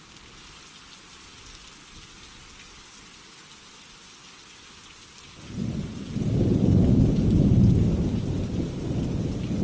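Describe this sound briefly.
Steady soft rain.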